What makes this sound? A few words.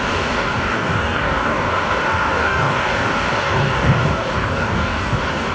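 jet airliner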